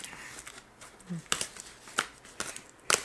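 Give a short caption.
A box cutter scoring through masking tape on a cardboard box.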